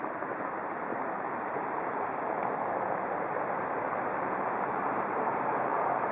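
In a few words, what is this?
ambient noise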